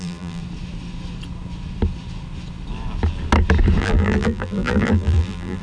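Steady low hum of the room, with a single click about one and a half seconds in and then a cluster of knocks and rustles in the second half as the handheld camera is picked up and swung round.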